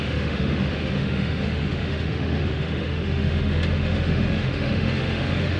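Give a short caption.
Heavy rain pelting a car's roof and windshield, heard from inside the cabin over a steady low engine and road hum. The rain swells louder a few times.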